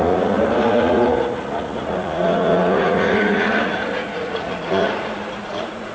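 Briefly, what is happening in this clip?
A motor vehicle's engine accelerating close by, its pitch rising, dropping at a gear change and rising again.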